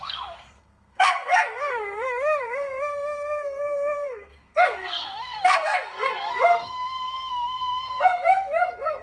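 Siberian husky howling and 'talking' in long, warbling yodels that waver up and down in pitch. It comes in two stretches: the first starts about a second in, and the second, higher one starts around the middle and is partly held on a steady note before breaking back into warbles.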